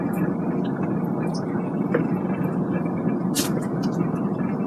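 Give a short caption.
Hands tossing chicken wings in seasoned flour in a bowl: soft, scattered rustles and light taps over a steady low hum.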